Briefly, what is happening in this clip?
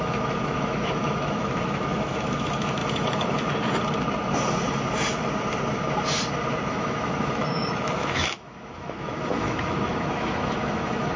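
Diesel engine of a stationary MAN lorry idling, a steady hum.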